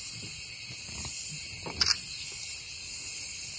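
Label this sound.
insects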